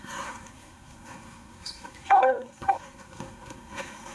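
Dry droppings and seed husk bedding being scraped and shaken off a lovebird cage tray into a plastic bin, with soft rustling and scraping. Just past halfway comes a loud ringing knock as the tray strikes the bin, falling in pitch, then a shorter second knock.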